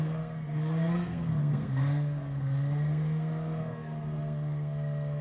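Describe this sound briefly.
A wreck car's engine being thrashed to destruction. It runs steadily.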